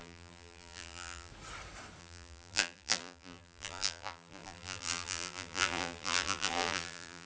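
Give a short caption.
Plastic laptop casing being handled: scattered sharp clicks, knocks and rubbing as the Lenovo B575e's chassis is turned over and its lid and palm rest are moved on a wooden bench.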